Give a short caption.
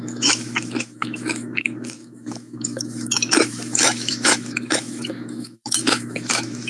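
A person chewing and crunching jalapeño chips close to the microphone, in bouts of rapid crunches with short pauses between them, over a low hum.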